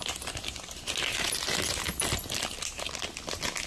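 A bag being crinkled and rustled in the hands: a dense crackle that picks up about a second in and is loudest through the middle.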